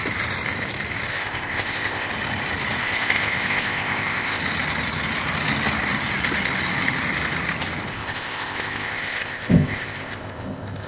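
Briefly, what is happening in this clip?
Toy RC Ford Bronco's small electric motor and gears whirring as it drives over concrete, with its plastic tyres rolling on the grit.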